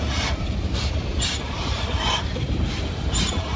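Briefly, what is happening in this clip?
BR Standard Class 9F 2-10-0 steam locomotive passing slowly at low speed.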